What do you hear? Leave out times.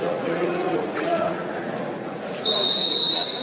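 Voices calling out across a large gym.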